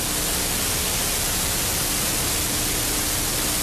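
Steady hiss of an old film soundtrack with a faint steady hum underneath, unchanging throughout.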